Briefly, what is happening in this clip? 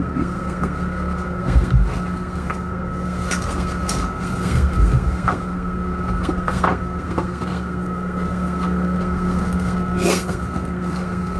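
Scattered knocks, a few low thumps and light rustling as someone moves about off-camera retrieving a dropped essential oil bottle, over a steady hum.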